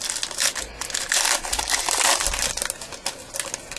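Foil wrapper of a 2012 Topps Finest baseball card pack being torn open and crinkled by hand: a dense run of sharp crackles and rustles, loudest in the middle.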